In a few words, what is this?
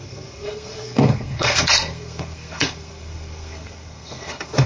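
circuit board handling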